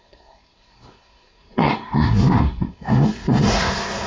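A person's loud wordless vocal sounds, several uneven bursts beginning about two seconds in after near silence, the last ones breathy.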